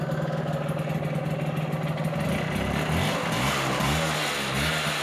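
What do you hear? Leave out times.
Vespa T5 Classic scooter's two-stroke single-cylinder engine idling steadily.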